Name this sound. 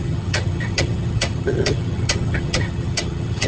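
clock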